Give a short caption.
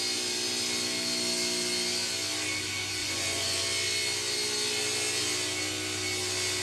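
Sliding-table panel saw running and ripping a wooden board: a steady motor and blade hum under the rasping noise of the cut.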